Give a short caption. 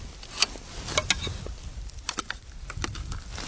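A hand ice auger being handled and set up in gloved hands: a scattered series of sharp clicks and knocks from its handle and shaft, over a low rumble.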